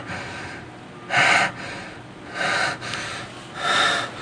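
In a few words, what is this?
breathing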